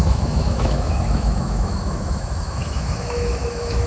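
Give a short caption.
Outdoor ambience over open fields: wind rumbling on the microphone, with a faint, steady, high chirring of crickets behind it.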